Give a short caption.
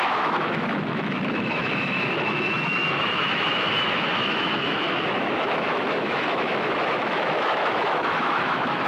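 Carrier jet aircraft engines running loud during catapult launches.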